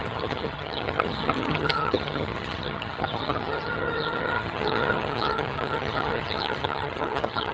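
A flock of Muscovy ducklings peeping, many short calls overlapping one another.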